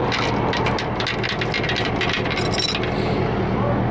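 Quick, irregular metallic clicking and clinking for about three seconds, then it stops: the metal fittings of a tow truck's wheel lift being handled as the car's front wheel is freed.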